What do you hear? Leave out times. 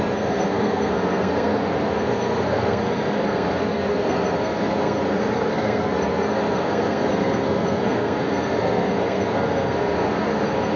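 Ship's engine-room machinery noise: a loud, steady drone with a constant hum running underneath, unchanging throughout.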